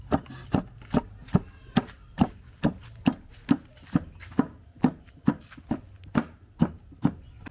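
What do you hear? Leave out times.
Wooden pestle pounding boiled palm nuts in a wooden mortar.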